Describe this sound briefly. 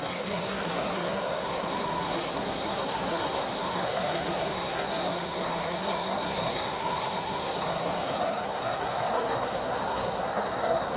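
Boeing 737's jet engines running at high power for takeoff.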